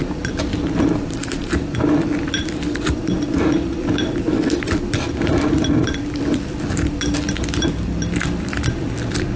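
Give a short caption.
Fingers squishing and poking sticky, sequin-filled slime in a glass bowl: many small irregular clicks and pops.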